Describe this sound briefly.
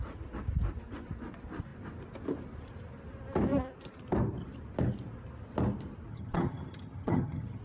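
Hammer blows on a steel chisel against a limestone wall block.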